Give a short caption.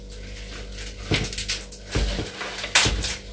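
Gloved hands scooping potting soil and pressing it down in a plastic flowerpot: irregular rustles and soft knocks against the pot.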